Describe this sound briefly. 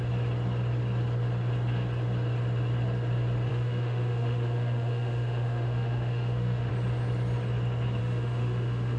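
Panasonic NA-F140B6W top-loading washing machine on a faulty spin cycle, giving a steady loud low hum.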